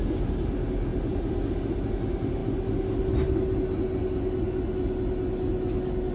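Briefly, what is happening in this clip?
CF7 diesel locomotive's engine running steadily, heard from inside the cab as a constant drone.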